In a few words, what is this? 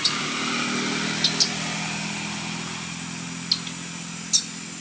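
insects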